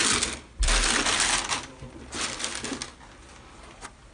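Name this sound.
tissue paper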